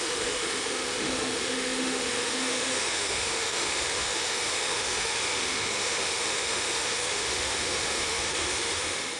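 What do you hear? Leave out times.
Electric stand mixer's twin beaters running at a steady speed, creaming butter in a plastic bowl. A brief click comes first.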